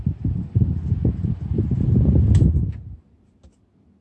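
Small 6-inch desk fan running, its air stream buffeting the microphone in an uneven low rumble. There is a sharp click about two and a half seconds in, and the rumble stops abruptly just after three seconds, followed by a couple of faint ticks.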